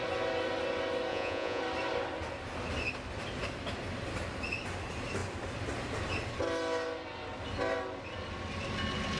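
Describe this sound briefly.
A double-stack container train passing slowly, its steel wheels rumbling and clicking on the rails.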